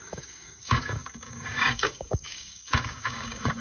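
Two sharp knocks, one about a second in and one about three seconds in, with a few lighter clicks and a brief rustle between them.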